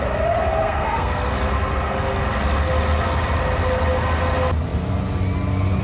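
Diesel engines running at a truck pull: a low rumble with a whine that rises in pitch near the start. After a sudden cut, a diesel pickup's engine runs low and steady and starts to rise in pitch near the end as the truck revs up on the line.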